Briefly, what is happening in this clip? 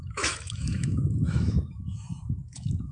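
Shallow seawater splashing and sloshing as a person moves with his head down in the water beside a fish-corral net: several sharp splashes over a steady low rumble.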